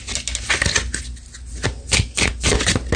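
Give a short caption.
A deck of tarot cards being shuffled by hand.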